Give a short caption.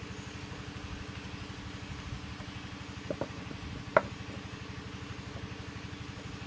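A small engine running steadily at idle, with an even hum.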